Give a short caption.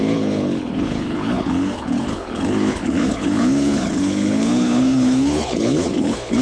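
Dirt bike engine revving, its pitch climbing and dropping over and over as the throttle is worked on and off.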